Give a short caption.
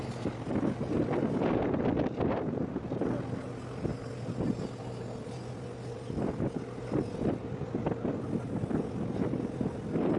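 Boat diesel engines running with a steady hum, from the small line-handling launch passing close and the tug working the container ship, under an uneven rushing noise.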